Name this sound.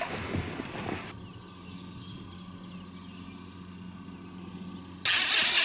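fishing reel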